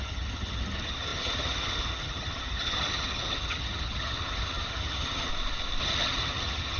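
Sea waves washing and breaking against shoreline rocks, a steady rushing hiss. A louder low rumble lasts about a second and a half, starting about four and a half seconds in.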